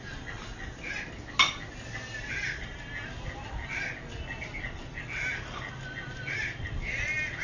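Birds calling over and over in the background, short harsh calls repeated throughout, with one sharp click a little under one and a half seconds in that is the loudest sound.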